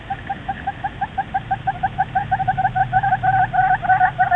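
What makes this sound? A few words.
bird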